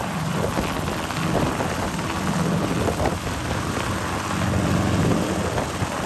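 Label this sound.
helicopter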